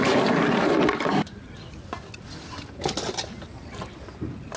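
Metal ladle stirring a large pot of simmering chicken curry, the liquid sloshing, with a sharp clank against the pot about half a second in. After about a second and a half this stops abruptly, leaving a few faint clinks of a ladle serving onto a steel plate.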